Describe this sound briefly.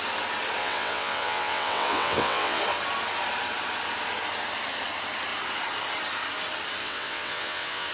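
Bissell CrossWave wet-dry floor cleaner switched on, its suction motor and brush roll running with a steady whine as it is pushed back and forth over a wet rug.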